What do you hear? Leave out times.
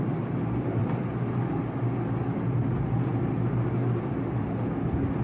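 Steady background hum and rumble with a constant hiss, unchanging throughout.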